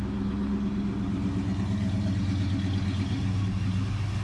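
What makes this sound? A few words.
truck engine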